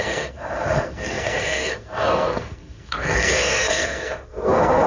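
A man breathing hard in and out through his mouth in a run of sharp, airy breaths, the longest about three seconds in. He is reacting to the burn of eating very spicy green chillies.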